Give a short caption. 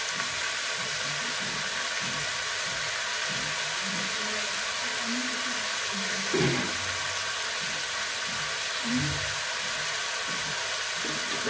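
Chopped onion and tomato sizzling steadily in oil in an iron kadhai.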